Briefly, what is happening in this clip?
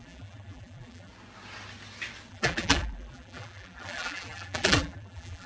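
Irregular sharp slaps and thumps, some in quick pairs, as long ropes of warm red candy are pulled and laid down on a steel worktable.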